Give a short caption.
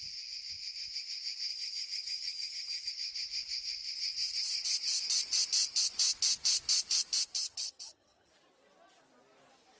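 Insects chirring.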